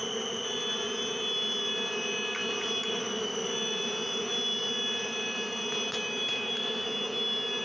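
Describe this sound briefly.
Steady hum of a disturbed Asian honeybee (Apis cerana) colony buzzing around its opened nest, with thin, steady high tones above it and a few faint clicks.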